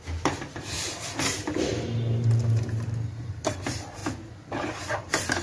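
A metal spoon clinking and scraping against a steel cooking pot, in scattered knocks. A steady low hum comes in for about a second partway through.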